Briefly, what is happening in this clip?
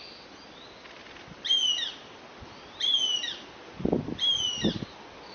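Fledgling goshawk calling.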